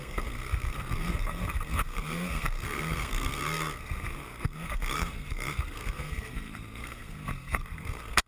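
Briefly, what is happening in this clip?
Dirt bike engine revving up and down again and again as it is ridden along a trail.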